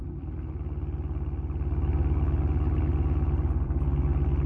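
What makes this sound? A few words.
car engine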